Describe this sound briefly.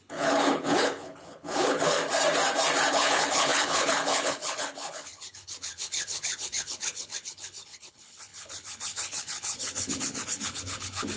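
A hand file rasping across the edge of a small brass hinge in several long runs of quick strokes, with short pauses between them.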